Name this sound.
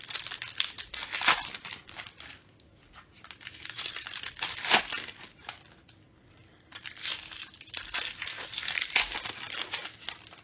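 card pack wrapper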